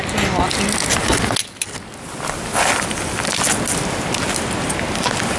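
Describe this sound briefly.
Camcorder handling noise as it is carried and set down on the rough surface of a bridge.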